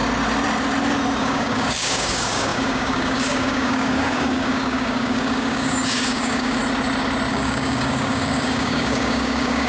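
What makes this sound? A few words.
garbage truck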